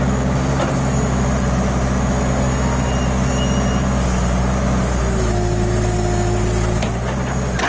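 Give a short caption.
Case N Series backhoe loader's diesel engine running steadily under load while the hydraulics work the backhoe arm, with a whine that rises and falls as the boom and bucket move.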